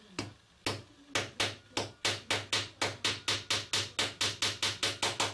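Small hammer tapping a thin cut brass motif lying on a wooden board: two single taps, then a steady run of about four sharp taps a second that stops near the end.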